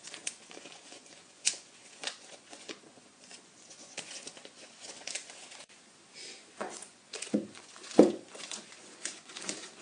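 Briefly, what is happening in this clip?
A paperback manga volume being handled, its paper rustling and crinkling in irregular bursts.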